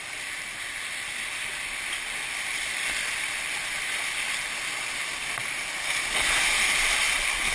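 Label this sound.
river rapids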